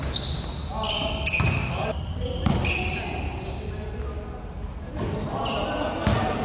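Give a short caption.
Basketball game: the ball bouncing and striking on the court in occasional sharp thuds, with players' voices calling and chattering throughout.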